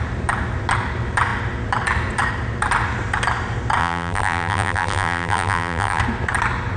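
Table tennis balls bouncing on the rubber faces of rackets in light, repeated taps: a forehand ball-bouncing control drill. Several players bounce at once, so the taps start at about two a second and grow denser and uneven as they overlap.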